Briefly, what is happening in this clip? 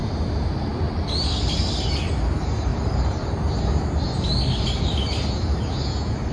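Minmin cicadas (Hyalessa maculaticollis) singing in repeated pulsing phrases over and over. A higher steady insect buzz comes and goes, over a low steady rumble.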